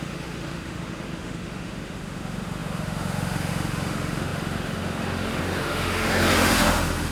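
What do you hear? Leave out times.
Motorcycle engines running on a road as riders pass.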